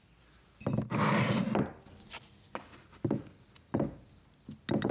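A small ceramic drawer being pulled out of a wooden spice rack: a knock, a short scraping slide ending in a sharp clack about two seconds in, then single light knocks and a quick cluster of clacks near the end.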